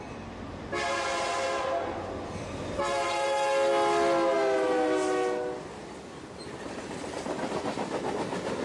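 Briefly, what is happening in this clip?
Union Pacific diesel locomotive's air horn sounding three blasts, each a chord of several notes, the third the longest.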